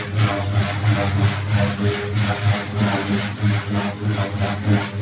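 Electric Goosky RC helicopter in flight: a steady motor and rotor hum that pulses in loudness about three times a second.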